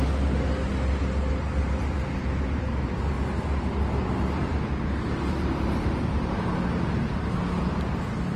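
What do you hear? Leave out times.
A motor vehicle's engine humming steadily.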